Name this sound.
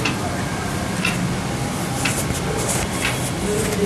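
clock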